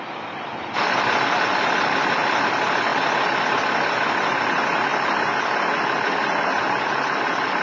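Fire engine running at idle close by: a loud, steady engine noise that starts suddenly just over half a second in and drops away near the end.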